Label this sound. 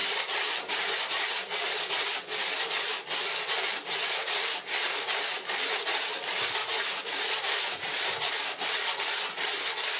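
hand saw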